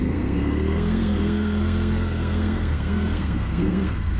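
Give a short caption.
Adventure motorcycle engine running as it is ridden down a rocky dirt track, over steady wind and tyre noise.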